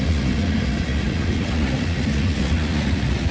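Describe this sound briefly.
Freight cars of a long mixed freight train, covered hoppers and tank cars, rolling steadily past with a continuous low rumble and wheels clicking over the rail joints.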